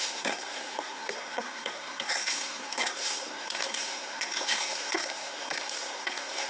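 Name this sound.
hammer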